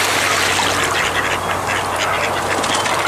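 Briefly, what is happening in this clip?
Mallard ducks calling.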